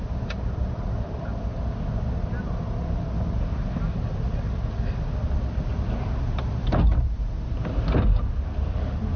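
Steady low rumble inside a parked car, with two short louder noises about 6.6 and 8 seconds in.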